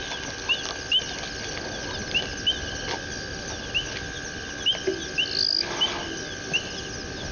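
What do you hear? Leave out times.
Night chorus at a waterhole.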